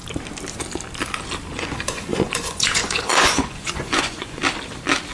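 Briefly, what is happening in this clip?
Two people chewing sushi rolls close to the microphone: a run of short, wet mouth clicks and crunches at an uneven pace.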